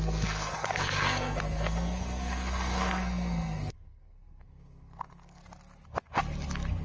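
Car tyre rolling over and crushing foam bowls of small crunchy coloured puffs, with crackling crunches about half a second in over the steady hum of the car's engine. After a sudden cut it goes quieter, then two sharp cracks a quarter-second apart, the louder one the loudest sound of all, as the tyre rolls onto a green mesh-wrapped object, with the engine running again.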